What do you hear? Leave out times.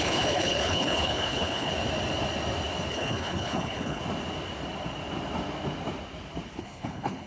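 South Western Railway Class 450 Desiro electric multiple unit pulling out of the station and fading as it recedes, its running rumble carrying a steady high whine.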